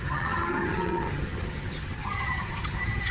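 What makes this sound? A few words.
cow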